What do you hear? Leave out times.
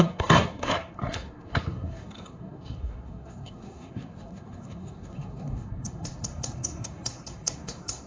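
Handheld mesh strainer knocked and shaken over a stainless steel bowl to sift flour.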